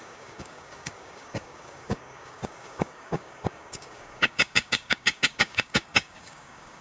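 Sharp knocks of a stick or tool striking the forest floor while digging: single strokes about every half second, then, a little past halfway, a faster, louder run of about a dozen quick strokes. A steady high insect whine runs underneath.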